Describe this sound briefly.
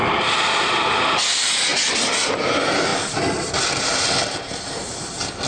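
Gas torch flame hissing steadily as it heats a rusted exhaust Y-pipe flange to free seized studs.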